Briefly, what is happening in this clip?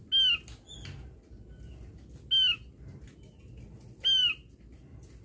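Javan grey-throated white-eye (opior jawa) calling: two fast runs of short, sharply slurred whistled notes.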